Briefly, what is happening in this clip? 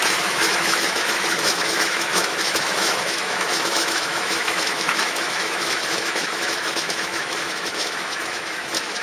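Park railway train running past, its wheels clattering and clicking on the track under a steady hum.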